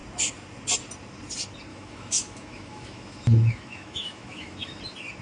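Birds chirping: four short, sharp high calls in the first two and a half seconds, then a run of faint quick chirps. A single low thud about three and a half seconds in is the loudest sound.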